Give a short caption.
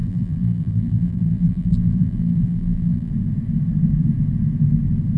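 Steady low rumble of heavy trucks on the road, unbroken throughout, with a few faint clicks.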